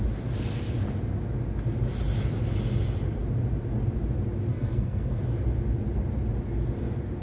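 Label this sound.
train horn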